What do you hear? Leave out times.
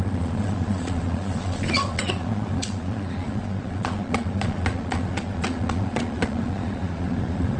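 Pita dough being rolled out on a wooden board: scattered light clicks and knocks of the rolling pin and board over a steady low hum.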